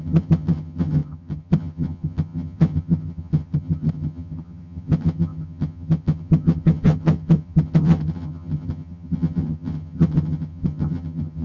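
Irregular low knocks and thumps, several a second, from a small wooden canoe rocking on choppy water with waves slapping its hull. The knocks come thickest in the middle and again about nine seconds in.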